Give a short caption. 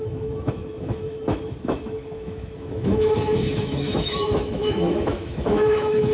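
A JR 185 series electric train passing close on a curve.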